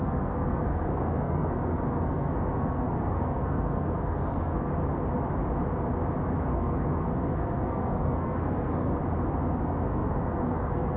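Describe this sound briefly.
Steady cabin noise of an Airbus A321-211 in flight, its CFM56 turbofans and rushing airflow heard from a window seat near the wing, as an even, deep noise with a faint steady hum.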